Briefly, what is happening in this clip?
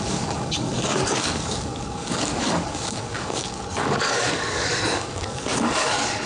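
Large knife slicing raw beef liver on a wooden cutting board: irregular sharp knocks as the blade strikes the board, between softer rubbing of the wet meat being handled.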